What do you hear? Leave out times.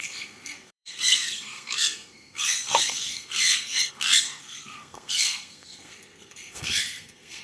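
Sun conures calling: repeated bursts of harsh, high-pitched squawks with short pauses between them.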